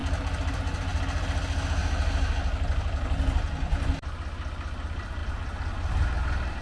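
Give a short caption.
Tractor engine running with a steady low beat.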